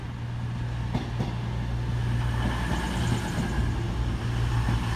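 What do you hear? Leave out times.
CrossCountry Class 221 Super Voyager diesel-electric multiple unit pulling into the platform, its underfloor diesel engines humming steadily as it rolls slowly past, with wheel and rail noise.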